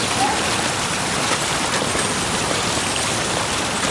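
Steady hiss of outdoor background noise through a camcorder microphone, with a few faint clicks about half a second, a second and a half and two seconds in.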